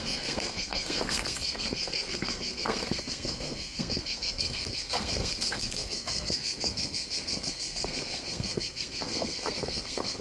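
A chorus of insects chirring in a steady, high-pitched, fast-pulsing trill, with irregular soft knocks and rustles underneath.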